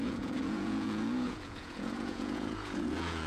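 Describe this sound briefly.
KTM two-stroke dirt bike engine revving up and down as it churns through deep mud.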